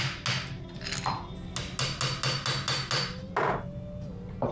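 A small hammer tapping the aluminium guide unit of a pneumatic cylinder, about a dozen sharp metallic taps, some in quick runs of four or five a second. Two more spaced knocks come near the end.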